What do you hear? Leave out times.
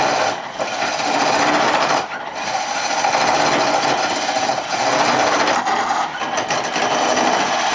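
Turning tool cutting the spinning wood of a chisel handle on a treadle lathe.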